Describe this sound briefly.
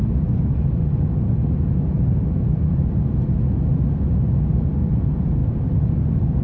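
Airbus A350-900 cabin noise during the climb after takeoff: the steady low roar of its Rolls-Royce Trent XWB engines at climb power and air rushing past the fuselage, heard from a window seat beside the wing.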